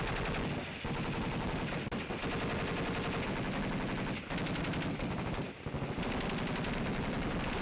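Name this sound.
gunfire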